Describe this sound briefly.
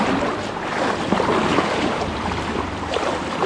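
River water rushing steadily.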